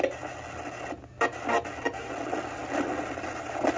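Portable AM/FM radio giving out steady static hiss broken by short crackles and snippets of sound, listened to for a yes-or-no answer. The static briefly drops out about a second in.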